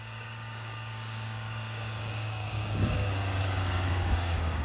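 Mahindra Scorpio-N diesel SUV engine pulling up a snowy slope on tyres without snow chains, a steady low hum growing louder as it comes closer.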